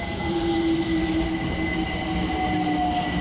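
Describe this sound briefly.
London Overground Class 378 Capitalstar electric multiple unit running slowly past along the platform. Its motors give a whine that falls in pitch as the train slows, over the rumble of the wheels and a thin, steady high squeal.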